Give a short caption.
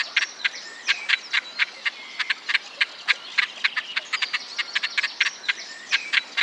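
Great crested grebes calling.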